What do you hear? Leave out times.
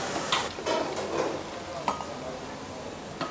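Kitchen clatter.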